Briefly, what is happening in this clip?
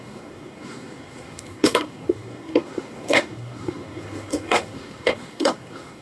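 A kitchen knife slicing apples on a cutting board.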